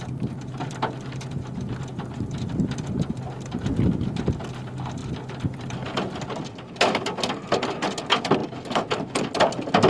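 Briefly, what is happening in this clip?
Rain pattering on a car's windshield and roof.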